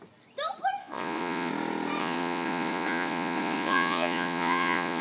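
A motor starts abruptly about a second in and keeps running with a steady hum, while children's voices come over it.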